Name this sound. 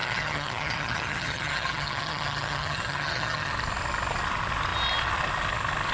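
water pump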